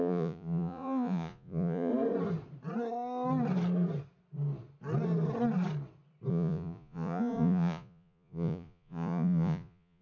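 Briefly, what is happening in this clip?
African lions roaring a territorial bout.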